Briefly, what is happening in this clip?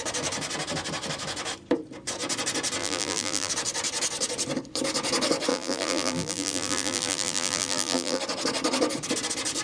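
Hand sanding of body filler with a sandpaper-covered sanding block.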